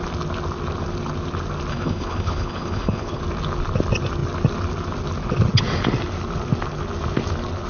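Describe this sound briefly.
Thick chicken curry gravy bubbling at a boil in an earthenware handi pot.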